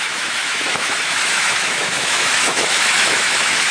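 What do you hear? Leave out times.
Small waves of shallow seawater lapping and washing over a sandy beach, a soft hiss that swells and eases with each wash.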